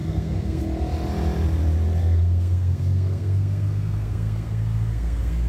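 Low, steady engine rumble, with a stronger engine note swelling for a couple of seconds near the start.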